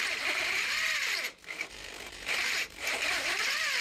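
Electric hand drill with a larger bit boring out a snapped cylinder-head bolt in a Renault F4R engine. It runs in two long stretches with a brief pause about one and a half seconds in, its pitch sagging and recovering as the bit bites.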